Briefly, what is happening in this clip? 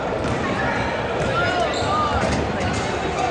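Basketballs bouncing on a hardwood gym floor during warm-ups, a run of short knocks that echo in the hall, over a steady hubbub of voices.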